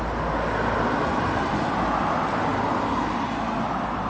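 Road traffic noise: a steady rushing that swells slightly in the middle and eases off.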